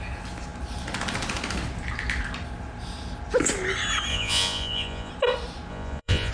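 A wet small terrier puppy shaking itself off on a towel, its fur flapping, with two short sharp sounds, one about three seconds in and a louder one about five seconds in.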